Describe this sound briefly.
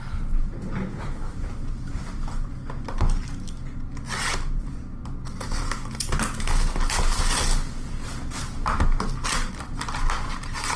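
Hockey card pack wrappers being torn open and crinkled by hand, in scattered short rustles.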